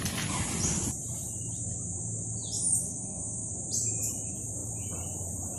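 Forest ambience: a steady high-pitched insect drone with three short falling chirps, over a low background rumble.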